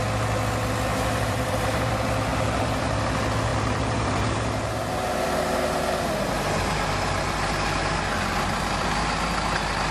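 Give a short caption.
Farm tractor engines running under load as the tractors churn their wheels through deep mud.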